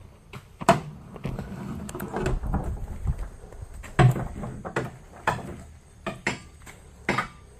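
Scattered sharp knocks and clatters, about seven over the stretch, of oil palm fruit being thrown into a steel tractor trailer.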